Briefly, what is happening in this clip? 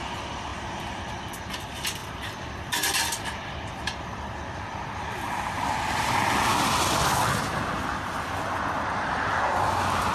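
Vehicles passing on a highway alongside, three of them swelling in and fading away one after another.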